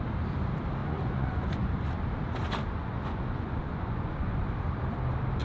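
Steady outdoor background noise with a low hum of distant road traffic, and a few faint clicks.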